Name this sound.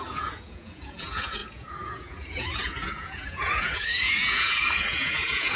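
RC car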